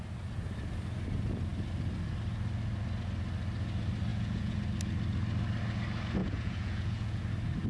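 Diesel locomotives of a KCSM freight train running with a steady low drone as they approach slowly at the head of a double-stack container train.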